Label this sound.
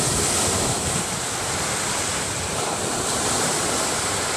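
ocean waves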